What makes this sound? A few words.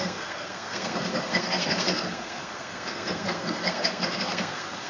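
scratchcard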